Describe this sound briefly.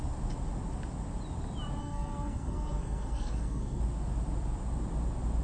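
Water sloshing and lapping around a small fishing boat.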